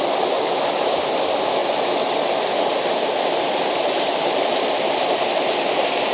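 Waterfall rushing with a steady, even roar of falling water.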